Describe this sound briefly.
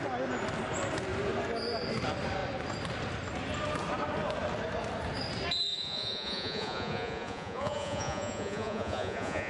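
Basketball bouncing on a hardwood gym floor amid the voices of players and onlookers, all echoing in a large gym hall.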